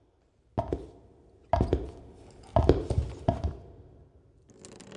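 Slow footsteps, about one step a second, growing louder as they approach.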